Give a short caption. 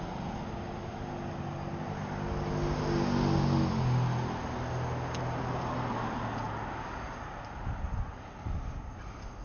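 Wind rumbling on the microphone while riding an electric bike along a roadside bike lane.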